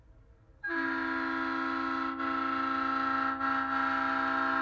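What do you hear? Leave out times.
Three-chime locomotive air horn (1992 Leslie RSL3LR) blowing a chord.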